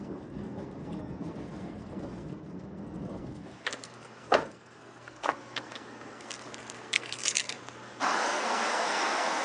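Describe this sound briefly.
Kei van driving, a steady rumble of road and engine noise.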